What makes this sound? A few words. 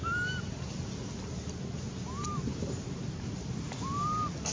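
animal call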